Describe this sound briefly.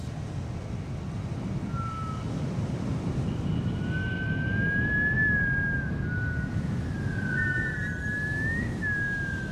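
A high wavering whistle gliding up and down over a steady rushing noise.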